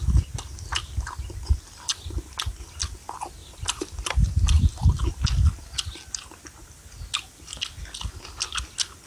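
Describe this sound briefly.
Close-up eating of grilled fish: chewing with many sharp, wet mouth clicks and smacks, and spells of soft low thudding as the food is chewed, while fingers pull the fish flesh off the bones.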